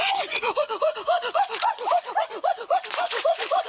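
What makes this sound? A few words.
human voice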